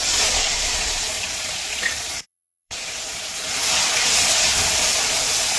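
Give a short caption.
A ground onion, green chilli and garlic paste sizzling in hot mustard oil in a steel kadhai, stirred with a steel spatula. It opens with the spatula clinking and scraping in the oil.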